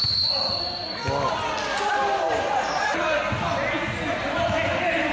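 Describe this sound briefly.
Basketball game sounds in an echoing gym: a basketball bouncing on the hardwood court amid players' and spectators' voices, with a few short high-pitched tones.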